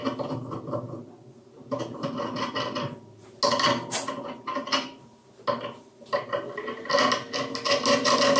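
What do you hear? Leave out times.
Bolts being worked by hand into the holes of an angle grinder stand's swing arm.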